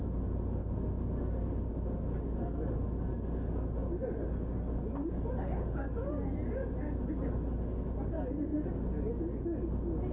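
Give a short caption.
JR Shikoku 7000 series electric train, an unrefurbished car with Hitachi GTO-VVVF drive, running along the line, heard from on board: a steady, loud rumble of wheels and running gear on the rails that keeps an even level throughout.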